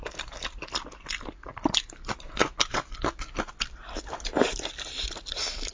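A mouthful of soft, sauce-braised meat being bitten and chewed, giving a dense run of short mouth clicks, several a second.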